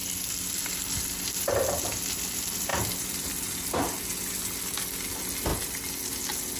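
Pork steak sizzling in hot oil in a nonstick frying pan, a steady frying hiss, with a few light knocks along the way.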